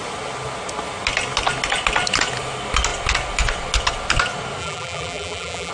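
Computer keyboard keys tapped in two quick runs, the first about a second in and the second ending halfway through, as a short password is typed and Enter is pressed.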